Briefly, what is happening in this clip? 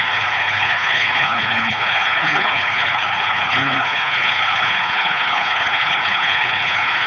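Steady FM receiver static hiss from a handheld radio's speaker, squelch open on the space station's UHF downlink, with a few faint, broken voice fragments coming through: the repeater's signal is fading out.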